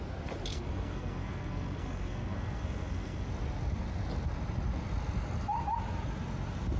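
Steady low rumble of city street traffic and idling vehicle engines. Two short high chirps come about five and a half seconds in.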